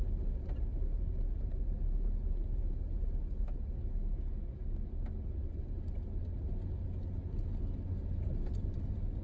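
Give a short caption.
Steady low rumble of a 4x4's engine and drivetrain, heard from inside the cab while driving.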